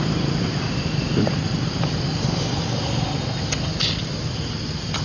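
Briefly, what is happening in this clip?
Steady high-pitched insect chorus, several even tones held throughout, over a low steady outdoor rumble.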